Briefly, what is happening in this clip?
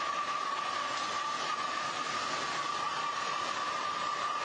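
Rotary veneer peeling lathe running, its knife peeling a spinning log into a continuous thin sheet of wood veneer. The machine noise is loud and steady, with a constant high whine.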